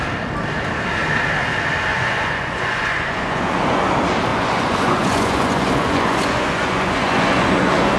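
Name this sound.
traffic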